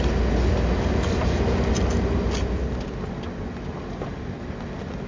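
Car engine and road noise heard from inside the cabin: a steady low rumble with a few light clicks. It drops away about three seconds in and keeps fading towards the end.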